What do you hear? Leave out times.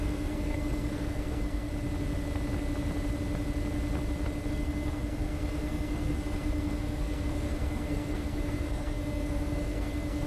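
The twin electric motors and propellers of a MyTwinDream FPV plane running at a steady cruise throttle, heard from the onboard camera as a constant hum over a low rush of wind.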